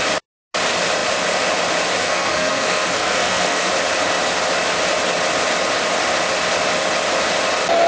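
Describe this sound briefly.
Two Pelton-wheel micro-hydro turbine-generators running under full water pressure: a loud, steady rush of water jets spraying onto the runners inside their housings, over a faint steady hum.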